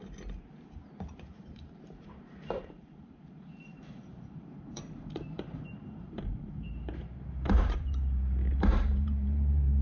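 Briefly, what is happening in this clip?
Hand tools clinking and tapping on a workbench: a steel rule with a centre-finder head and a metal scriber being picked up, set down and positioned against a small metal part, in scattered sharp clicks.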